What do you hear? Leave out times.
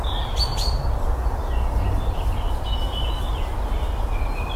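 Wild birds chirping and calling, many short high calls scattered throughout, over a steady outdoor hiss and low rumble.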